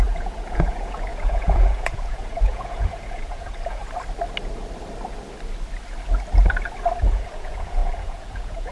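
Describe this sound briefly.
Muffled water noise picked up by an underwater camera, low and steady.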